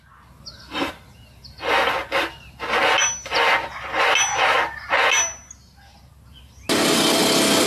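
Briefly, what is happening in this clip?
A run of about ten sharp metallic clicks and taps with a short high ring, as machined steel parts are handled against a steel plate.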